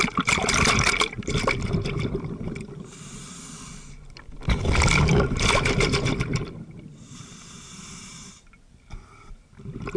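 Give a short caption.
Scuba diver breathing through a regulator, heard close up from a mask-mounted microphone. Each exhale is a loud bubbling rush and each inhale a shorter hiss of air.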